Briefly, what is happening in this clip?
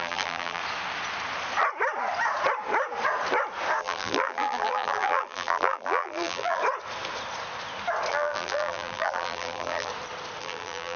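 A boxer barking in play at a bigger dog.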